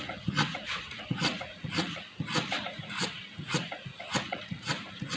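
Graphite pencil scratching on paper in quick short strokes, about two or three a second, as hair is shaded onto a drawing.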